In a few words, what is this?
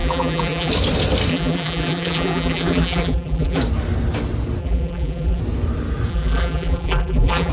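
hiss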